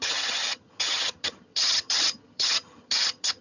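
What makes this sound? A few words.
airbrush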